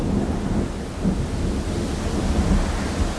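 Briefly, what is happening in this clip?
Thunderstorm.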